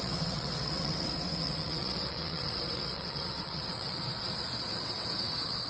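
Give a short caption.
Ingersoll Rand VHP400WIR portable air compressor running steadily on its inline-six diesel engine, with a steady high-pitched whine over the engine note.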